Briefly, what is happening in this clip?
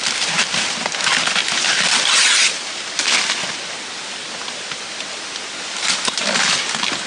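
Stiff palm fronds rustling and swishing in irregular bursts as they are handled and laid over a shelter frame.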